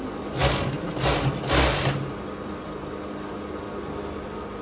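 Industrial sewing machine stitching in three short bursts within the first two seconds, over a steady hum.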